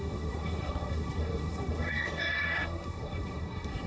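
Outdoor beach background of steady low rumble. About two seconds in comes one high-pitched call that rises at its start and then holds for about a second.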